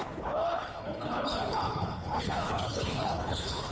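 Indoor basketball play on a hardwood gym floor: sneakers squeaking in short sharp glides and the ball bouncing, echoing around the large hall.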